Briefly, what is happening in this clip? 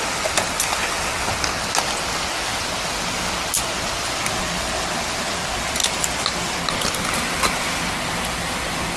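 Scattered sharp clicks and taps of a screwdriver and small metal parts being handled on a fan motor's capacitor clamp and wiring, over a steady hiss.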